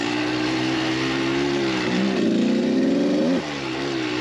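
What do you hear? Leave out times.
Kawasaki KDX200 two-stroke single-cylinder dirt bike engine under way, its revs rising and falling as the throttle is worked.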